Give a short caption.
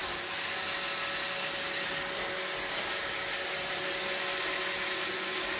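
iRobot Roomba 761 robot vacuum running across a wooden floor: the steady hiss of its vacuum motor and brushes.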